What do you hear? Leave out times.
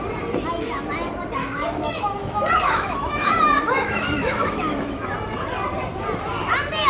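A crowd of children playing, many voices talking and shouting over one another, with a few high squeals.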